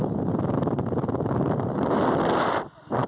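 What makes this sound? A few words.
wind noise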